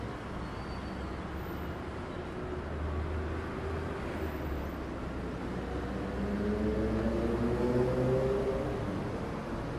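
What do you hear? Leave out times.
City street traffic: a steady hum of cars and taxis on a busy road.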